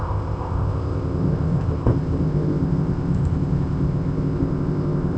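Steady low background rumble with no speech.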